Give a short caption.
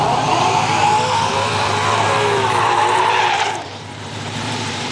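Drag car doing a burnout: the engine idles.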